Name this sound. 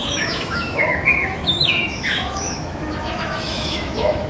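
mockingbird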